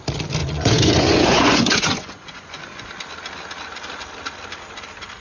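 Plastic toy trains and balls clattering and rattling: a few clicks, then about a second of loud clatter, fading to faint ticks.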